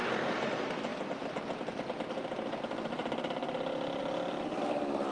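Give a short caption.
Truck engine running close by as the truck passes.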